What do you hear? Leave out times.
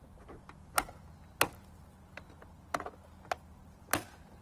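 Prying and knocking at a plastic mount piece of a vehicle's factory roof rack: a string of sharp, irregular clicks and taps, about ten in all, several of them in quick pairs.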